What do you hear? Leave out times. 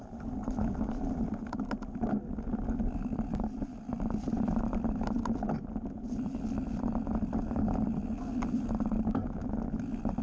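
Mountain bike riding fast down a dirt forest singletrack, heard from a handlebar-mounted camera: a steady rumble of tyres and wind on the microphone, broken by frequent clattering knocks as the bike rattles over roots and rocks.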